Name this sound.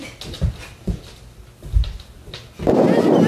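gull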